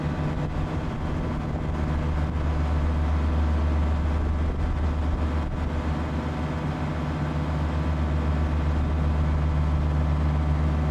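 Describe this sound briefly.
Kubota L1-452 tractor's diesel engine running steadily under load, driving a Trimax Pro-Cut S4 mower, heard from the operator's seat.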